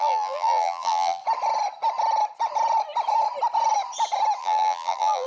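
Lady Ross's turaco calling: a loud, unbroken run of short notes, about three a second, each bending up and down in pitch.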